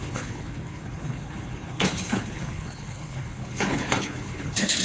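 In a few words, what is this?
ladle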